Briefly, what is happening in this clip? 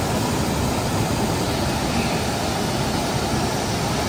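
Steady rushing of water over the small ledge cascades of Whitaker Falls.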